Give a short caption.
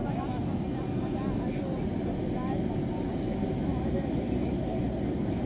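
Steady jet aircraft noise on an airport apron: a low rumble with a thin, even whine, and crowd chatter underneath.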